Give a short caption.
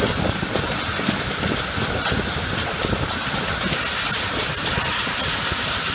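Steam-hauled train behind a GWR Small Prairie 2-6-2 tank locomotive running along the line: steady rumble and irregular knocking of the wheels on the rails, buffeted by wind on the microphone.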